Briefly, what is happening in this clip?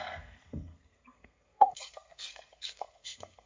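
MAC Fix+ setting spray pump-misted onto the face.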